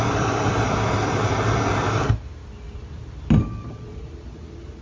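Steady hiss of a gas torch flame heating a battery cable terminal to melt solder. It cuts off abruptly about halfway, and a single sharp click follows about a second later.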